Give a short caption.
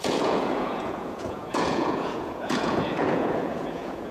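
Tennis rally.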